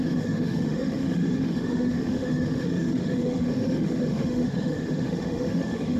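Pet grooming dryer running at a steady level: a constant motor hum with rushing air.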